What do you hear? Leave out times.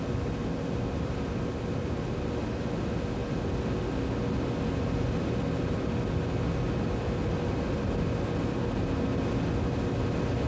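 Steady hiss with a faint, even hum throughout, and no distinct clicks or knocks from the hand threading of the valve stem.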